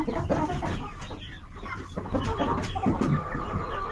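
A flock of young Borkovskaya Barvistaya chickens clucking and chirping, with many short calls overlapping.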